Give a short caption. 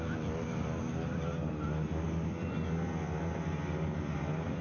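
Motorcycle engine revving hard with its pitch rising and falling over and over as the rear tyre spins against the pavement in a burnout.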